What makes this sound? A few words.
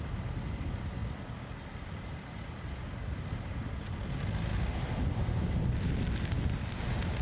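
engine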